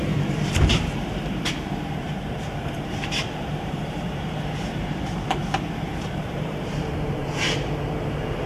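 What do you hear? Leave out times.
Steady low mechanical hum with scattered light clicks and knocks as an open GE side-by-side refrigerator is handled.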